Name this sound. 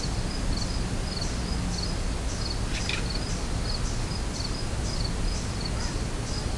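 insect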